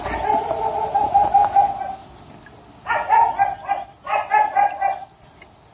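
An animal calling, most likely a dog: three quick runs of short, high yelps in the second half, after a fainter, steadier run of pulsed calls at the start.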